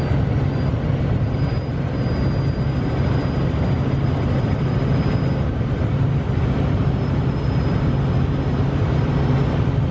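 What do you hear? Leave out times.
Steady engine and rotor drone of a Robinson helicopter in cruise flight, heard from inside the cabin, with a faint high whine that comes and goes.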